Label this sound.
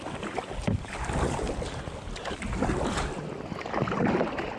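kayak paddle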